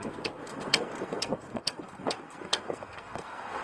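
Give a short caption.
Socket ratchet wrench clicking in short irregular runs while a stuck bolt on the tractor's plow mount is worked loose, with wind noise on the microphone rising and falling.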